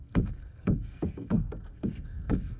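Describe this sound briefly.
Canoe paddling.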